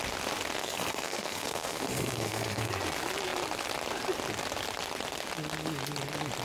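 Heavy rain falling on an open umbrella held overhead: a dense, steady spray of small drop hits.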